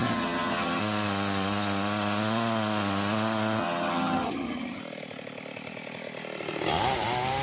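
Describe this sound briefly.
Stihl MS 382 two-stroke chainsaw cutting into the base of a mahogany trunk at full throttle, its engine pitch sagging and recovering as the chain bites.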